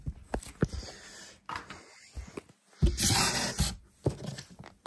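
Cardboard fireworks boxes and packaging being handled in a carton: scattered knocks and taps, with a louder burst of rustling and scraping about three seconds in.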